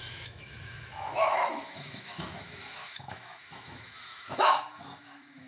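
Two short, loud animal calls, one about one and a half seconds in and another near five seconds, with faint scuffling between them.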